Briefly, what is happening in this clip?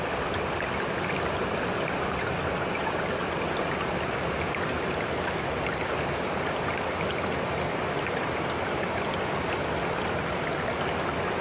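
Steady rushing water ambience like a flowing stream, with faint scattered splashy ticks, used as the masking background track of a subliminal.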